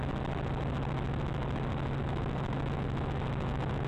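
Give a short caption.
Helicopter in steady flight heard from inside the cabin: a very loud, unchanging drone of engine and rotor with a strong low hum.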